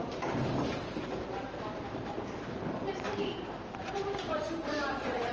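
Indistinct talking from several people in a crowded room, with a few light knocks and clicks.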